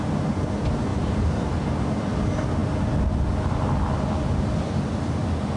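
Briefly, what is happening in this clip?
Gusty wind buffeting the microphone: a steady, heavy low rumble of wind noise.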